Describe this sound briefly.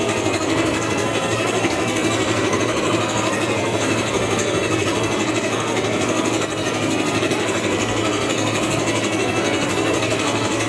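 A small engine on an outrigger fishing boat runs steadily with a rapid, even beat, unchanging in pitch and loudness.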